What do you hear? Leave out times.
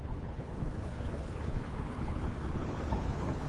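City road traffic: a steady rumble of passing cars and scooters.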